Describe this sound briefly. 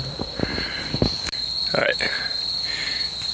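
Footsteps crunching irregularly on a gravel and dirt trail.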